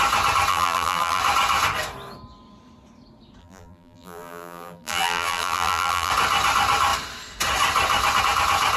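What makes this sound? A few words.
car engine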